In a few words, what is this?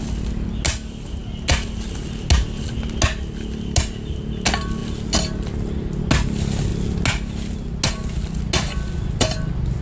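hoe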